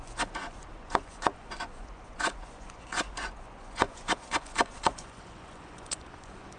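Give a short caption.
A slotted metal ladle stirring and scraping meat and potatoes frying in a cast-iron cauldron over an open fire.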